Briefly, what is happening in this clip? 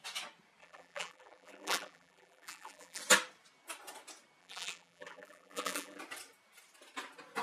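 Packing tape and protective film being peeled and pulled off a Canon MF113w laser printer's plastic casing: irregular scratchy rips and rustles, with plastic clicks and knocks as its lid and paper tray are opened.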